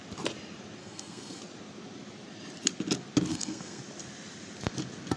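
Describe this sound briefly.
Handling noise from a phone camera: faint, scattered taps and knocks of fingers on the phone, about seven in all.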